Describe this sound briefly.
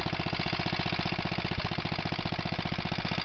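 1939 Stover DVA1 single-cylinder air-cooled engine running steadily with an even, rapid beat. It is running really good, its magneto freshly retimed and its governor sorted.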